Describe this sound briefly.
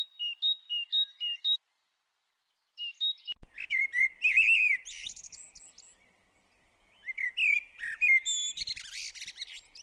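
Birdsong.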